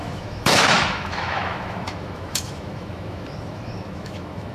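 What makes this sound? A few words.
shotgun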